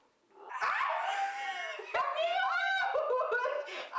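A young woman shrieks about a second in after pressing an egg against her own head, then two women laugh loudly and squeal.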